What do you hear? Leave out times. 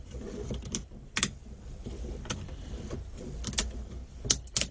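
Snap-on lid of a plastic salsa tub being worked off by hand: a run of sharp plastic clicks and crackles.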